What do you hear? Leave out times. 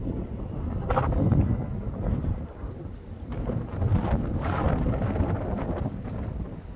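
Heavy wind noise on the microphone.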